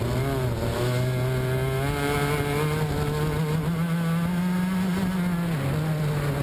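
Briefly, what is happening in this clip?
Club 100 racing kart's engine heard close up from onboard at race pace, its pitch climbing along each straight and dropping sharply under braking for the corners, several times over.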